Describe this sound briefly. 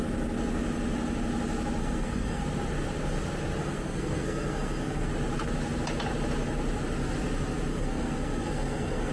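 Heavy truck engine idling steadily.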